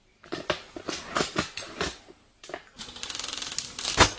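Airsoft gunfire: a scatter of sharp clicks and knocks, then from about three seconds in a fast, steady rattle of full-auto airsoft fire. One sharp, loud shot cracks through it a little past four seconds.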